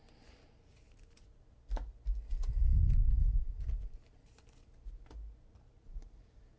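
Trading cards being handled on a tabletop: scattered light clicks and taps, with a low rumbling thump from about two and a half to four seconds in as a hand reaches across the table.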